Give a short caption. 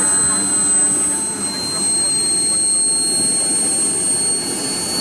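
Radio-controlled model aircraft engines.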